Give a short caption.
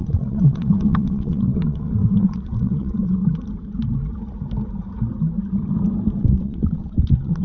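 Water gurgling and sloshing against a camera housing underwater, with scattered faint clicks.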